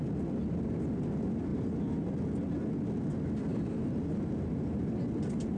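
Airliner cabin noise during the climb after takeoff: jet engines and rushing air heard from inside the cabin as a steady, low, even rumble.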